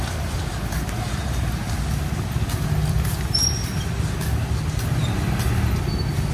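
Steady low rumble of motorcycle and road traffic, with a brief high chirp about three and a half seconds in.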